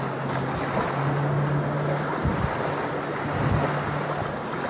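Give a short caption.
Small surf breaking and washing up on a sandy shore.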